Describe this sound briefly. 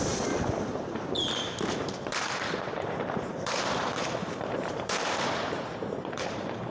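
New Year's fireworks and firecrackers going off: sharp bangs and pops at irregular intervals, some in quick clusters, with a few short high whistles among them.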